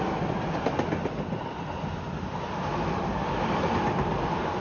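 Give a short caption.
Level-crossing warning bell ringing as a pulsing tone.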